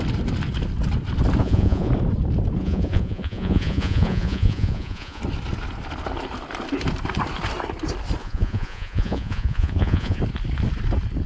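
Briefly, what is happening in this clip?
Wind buffeting the microphone and a mountain bike rattling over a rocky trail.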